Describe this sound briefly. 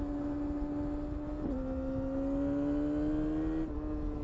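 BMW S1000RR's inline-four engine heard from onboard while riding. The revs climb and fall repeatedly as the throttle is worked.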